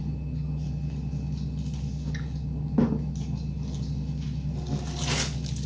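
Thin plastic carrier bag rustling and crinkling as it is handled, loudest near the end, with one sharp knock about three seconds in. A steady low hum runs underneath.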